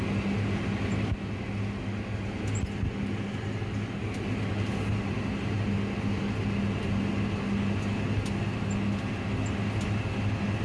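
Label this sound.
tractor engine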